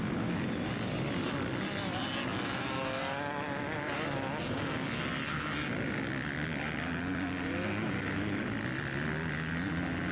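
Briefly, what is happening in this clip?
Motocross dirt bike engines revving on the track, the pitch rising and falling over and over as riders accelerate out of corners and shift gears.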